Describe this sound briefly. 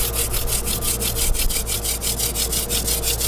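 Wooden hand-drill spindle spun rapidly back and forth between the palms, grinding in the notch of a wooden hearth board.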